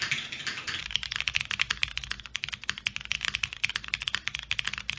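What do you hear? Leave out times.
Continuous typing on a custom mechanical keyboard: DN Ryujin case, polycarbonate plate, MX Brown tactile switches lubed with 205g0, DCS white-on-black keycaps and TX stabilizers.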